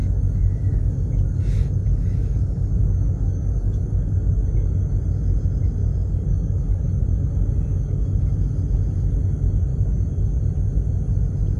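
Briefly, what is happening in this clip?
Small boat engine running steadily: a low, even rumble with a constant hum.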